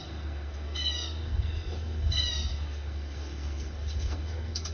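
A small bird chirping: three short, high chirps about a second and a half apart. A steady low hum runs underneath, and a few light clicks come near the end.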